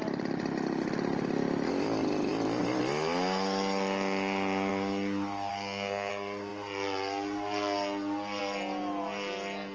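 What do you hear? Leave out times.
Gasoline engine of a large RC aerobatic model airplane running at high power.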